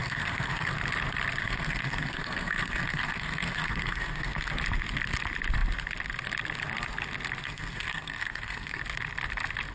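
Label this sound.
snow sliding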